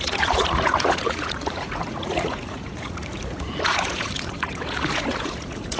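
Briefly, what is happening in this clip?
Kayak paddle strokes.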